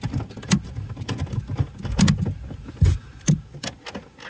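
Hand tool turning a car seat's mounting bolt at the floor rail: irregular metallic clicks and knocks, with heavier thumps about two and three seconds in.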